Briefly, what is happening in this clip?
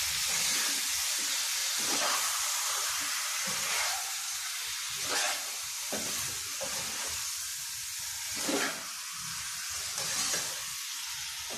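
Chicken pieces and potatoes frying in biryani spice paste in a non-stick wok: a steady sizzle.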